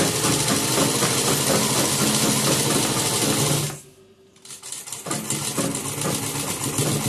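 Sewing machine running steadily as it stitches fabric. It stops for about a second midway through, then starts again.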